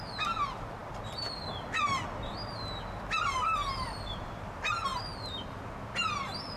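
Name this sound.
gull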